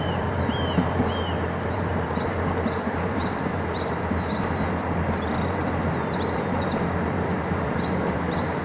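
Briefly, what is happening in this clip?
Several small birds singing and chirping, with a repeated run of short falling notes, over a steady low hum and background hiss.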